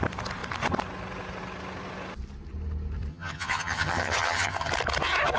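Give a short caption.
A car tyre rolling over and crushing a series of objects, in several separate crunching, crackling bursts with pauses between them: thin plastic cups cracking, tomatoes squashing and splitting, and a bag of Bugles corn snacks crunching. A car engine's low hum runs steadily underneath.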